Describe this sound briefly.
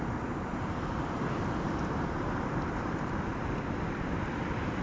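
Ocean surf breaking steadily on a beach, a constant rushing noise, with a couple of faint clicks.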